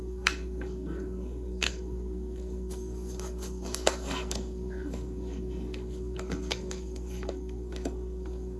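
Light, irregular clicks and taps, a few a second, over a steady low electrical hum.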